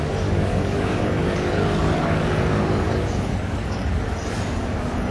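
Steady road traffic noise, with vehicle engines running.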